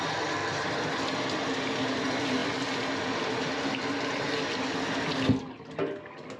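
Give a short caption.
Kitchen tap running steadily into a stainless-steel sink while rubber-gloved hands are rinsed under the stream.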